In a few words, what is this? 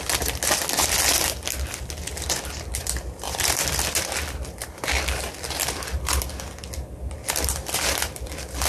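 plastic bag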